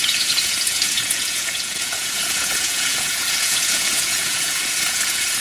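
Sliced onions frying in oil in a pan, a steady sizzling hiss with fine crackles, stirred with a wooden spatula.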